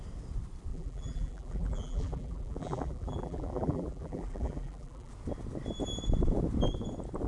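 Footsteps and handling knocks from walking on pavement with a handheld camera, over a low rumble of wind on the microphone, with a few brief faint high chirps. The knocks come thickest for a couple of seconds past the middle.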